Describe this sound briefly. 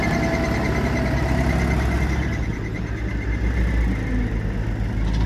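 Diesel engines of a Mahindra 275 DI tractor and a JCB 3DX backhoe loader running together.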